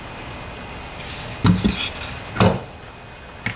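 An opened metal 5.25-inch floppy drive chassis being handled and set down on a tabletop: three short knocks around the middle, then a faint tick near the end.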